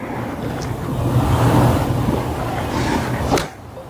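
Lob wedge striking a golf ball off the turf on a short pitch shot: one sharp click near the end. Before it comes a low rushing background noise that builds over a few seconds.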